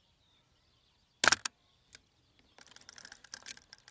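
Bronica ETR-Si medium format film camera taking a shot: a sharp double click of the mirror and leaf shutter at an eighth of a second about one and a half seconds in. Near the end comes a quick run of ratcheting clicks as the film is wound on to the next frame.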